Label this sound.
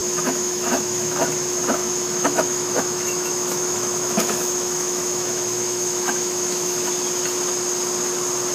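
cricket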